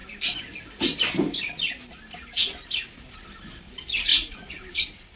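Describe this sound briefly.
Small birds chirping, with many short, high calls coming irregularly, sometimes in quick clusters.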